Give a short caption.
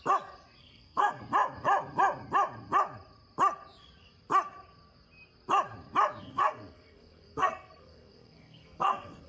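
A dog barking over and over, sometimes in single barks and sometimes in quick runs of barks.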